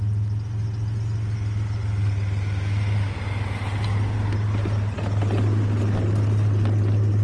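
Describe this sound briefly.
Truck engine running steadily with a constant low drone, heard from inside the cab.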